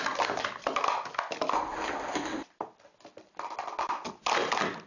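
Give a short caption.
Plastic Speed Stacks cups clattering as they are stacked up and down at speed on a stacking mat: dense runs of light clicks and taps.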